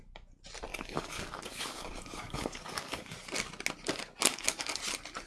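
Plastic packet crinkling and rustling in the hands as it is worked open, with many small crackles and clicks; it starts about half a second in. The packaging is tucked shut and slow to get into.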